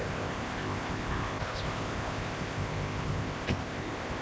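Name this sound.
traffic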